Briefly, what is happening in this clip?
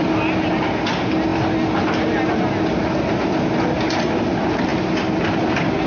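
JCB backhoe loader's diesel engine running steadily under load while its bucket digs into broken road asphalt, with scattered scrapes and knocks of the bucket against rubble.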